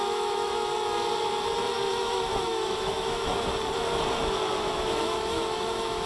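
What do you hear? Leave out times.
Multirotor drone's electric motors and propellers whining steadily, heard from on board. Several close tones waver and shift slightly in pitch as the throttle changes.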